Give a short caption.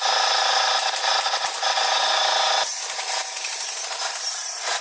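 Steady whine of a workshop power tool with scattered sharp clicks.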